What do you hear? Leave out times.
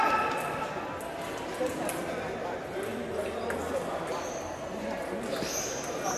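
Table tennis ball clicking on bats and table and bouncing, echoing in a large hall, under the chatter and shouts of players and spectators.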